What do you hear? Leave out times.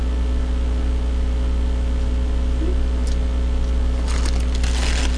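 Steady mains hum.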